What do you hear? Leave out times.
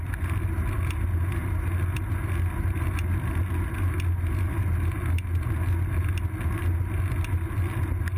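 Steady, loud low rumble of wind and road vibration on a GoPro Hero 2 camera mounted on a moving bicycle's seat post.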